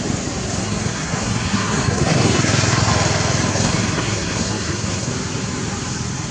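A motor vehicle's engine passing by: a fast pulsing rumble that grows louder, peaks about two seconds in, then fades, over steady background noise.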